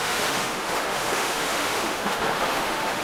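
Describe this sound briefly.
Steady rush of choppy waves and boat spray, with wind noise on the microphone and a few brief louder splashes.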